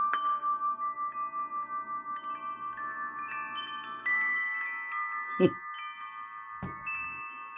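Recorded wind chimes playing through the Greadio R-10 portable radio's speaker: its built-in relaxation track number 8. Many overlapping ringing tones slowly fade, then swell again sharply near the end. Two short knocks about five and a half and six and a half seconds in.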